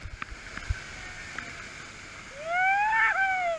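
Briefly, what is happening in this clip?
Knocks and thumps of a handheld camera being carried, with a faint rush of rapids.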